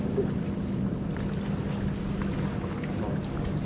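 Steady rumble of mountain bike tyres rolling over a dirt trail and wind on the microphone, with faint clicks and rattles from the bike.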